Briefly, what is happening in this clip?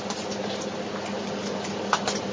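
Stainless steel forks clinking and scraping on stainless steel plates in quick irregular ticks as two people twirl and eat chow mein noodles, with mouth noises of eating in between. A steady low hum runs underneath.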